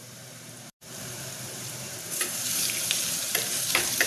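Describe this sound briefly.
Sliced onions and curry leaves sizzling in hot oil in an unglazed clay pot.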